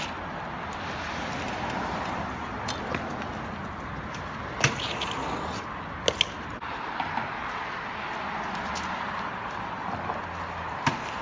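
BMX bikes on a concrete sidewalk: a steady rush of street noise and rolling tyres, broken by a few sharp knocks from the bikes hitting the concrete, the loudest about five seconds in and again near the end.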